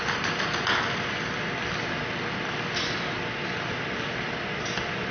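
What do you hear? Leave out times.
Ping pong ball batted by a cat, clicking and skittering across a ceramic tile floor.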